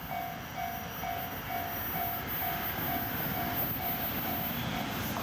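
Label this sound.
freight train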